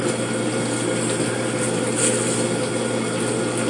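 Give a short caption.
Steady low hum of a running household machine, like an appliance motor or fan, with a couple of faint soft clicks.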